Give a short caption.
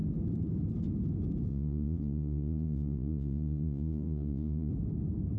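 Steady, loud drone of an airliner's engines and airflow heard inside the cabin shortly after takeoff, deep and unchanging, with a faint steady whine above it.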